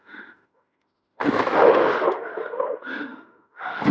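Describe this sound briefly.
Repeated gunshots from hunting guns: single shots and quick runs of shots, each trailing off in an echo across the hills.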